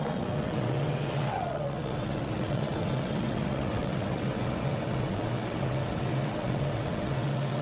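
Toyota Fortuner's 2KD turbo-diesel four-cylinder held at steady raised revs at the drag start line before launching.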